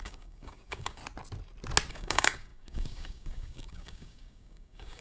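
Clear plastic mesh moss pole crinkling and clicking as it is handled and folded into shape, with a burst of sharp crackles about two seconds in and another near the end.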